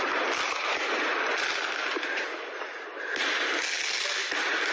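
Firework mortars going off: a rapid scatter of bangs and crackling cracks over a continuous noisy rush, growing louder about three and a half seconds in.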